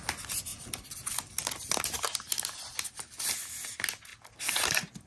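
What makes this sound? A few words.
card pack wrapper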